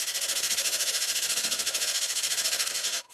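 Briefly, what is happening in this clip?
A hand turning tool cutting a spinning sycamore blank on a wood lathe.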